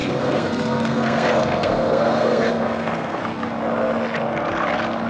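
A werewolf snarling and growling in a film soundtrack: a continuous rough rumble that swells and eases, over a steady low drone.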